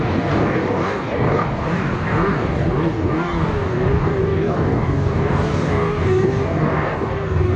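Jet ski engine running steadily under way, its note wavering slightly up and down, over a steady rushing noise.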